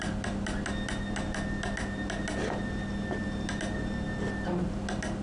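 Quick run of faint computer mouse clicks, about four a second, as short strokes are drawn. The clicks stop after about two and a half seconds and come back in a few sparse clicks near the end, over a faint steady hum.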